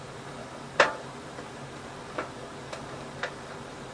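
A few sharp clicks and light knocks as the lawn tractor's dash panel is worked into place by hand. One louder click comes about half a second in, then three lighter ones about half a second apart, over a low steady hum.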